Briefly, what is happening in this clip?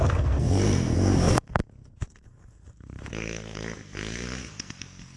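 Yamaha Raptor 700 quad's single-cylinder four-stroke engine revving hard and close.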